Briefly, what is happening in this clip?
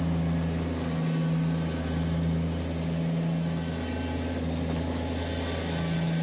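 Kubota BX1870 compact tractor's three-cylinder diesel engine running steadily while plowing snow. Its low hum dips briefly a few times.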